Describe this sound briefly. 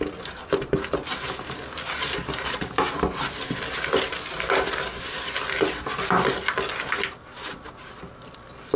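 A utensil stirring in a mixing bowl, knocking lightly and irregularly against its sides.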